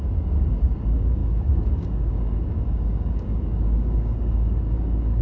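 Car interior driving noise: a steady low rumble of tyres and engine heard inside the cabin while the car rolls along a street.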